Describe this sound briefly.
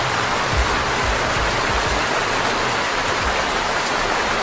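Steady rain, an even hiss.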